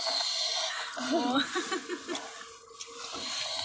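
Young child's voice making quick, brief syllable-like sounds, a short run of them between about one and two seconds in.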